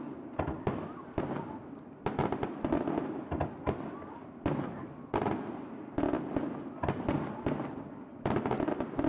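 Aerial firework shells bursting in quick salvos: sharp bangs, sometimes several a second, each trailing off in a rolling rumble.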